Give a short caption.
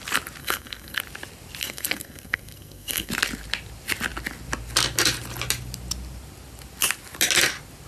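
Sticky slime and slime-covered rubber balloons squeezed by hand: a steady run of wet crackling and small pops.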